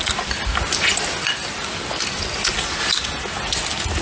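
A person eating rice and meat with chopsticks from a bowl: chewing and mouth sounds with a handful of sharp clicks, the loudest about three seconds in.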